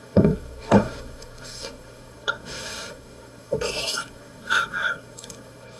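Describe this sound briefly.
Eating utensils knocking and clinking against dishes at a meal table.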